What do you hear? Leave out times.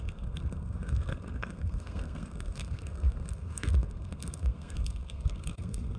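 Small mini Finnish-candle fire being kindled with flax tinder between three little wood blocks.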